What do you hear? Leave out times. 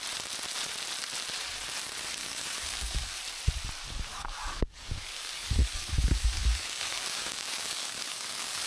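Barbecue-sauce-glazed chicken thighs frying in a non-stick pan: a steady sizzle with crackling spits.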